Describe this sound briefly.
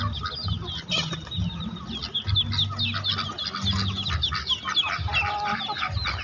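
Farmyard flock of Muscovy ducklings and chickens: many high, short peeps overlapping in a constant chorus, with clucking mixed in.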